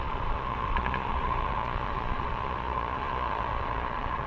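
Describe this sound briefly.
Steady running noise of a motorcycle ride heard from on the bike: engine and road/wind noise in an even rumble.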